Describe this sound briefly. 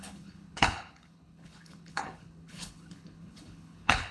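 Irregular metallic clinks and knocks as a kayak motor-mount bracket and its metal tube are handled and fitted, over a low steady hum.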